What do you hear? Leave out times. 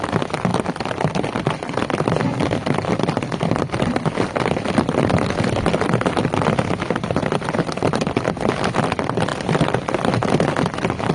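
Steady rain falling on wet ground and puddles, a dense, even patter of drops.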